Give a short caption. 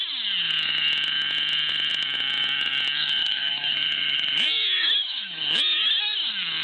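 Stock .25 nitro engine of an HPI Savage 25 radio-controlled monster truck revving up and down in repeated throttle bursts as it is driven hard.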